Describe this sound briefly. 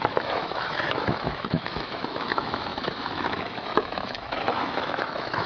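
Ice skates scraping and gliding on an outdoor rink, with frequent sharp clacks of hockey sticks hitting the puck and the ice.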